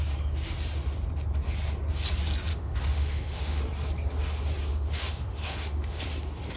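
Paintbrush stroking polyurethane onto a wood slab: a series of soft, irregular brushing swishes over a steady low hum.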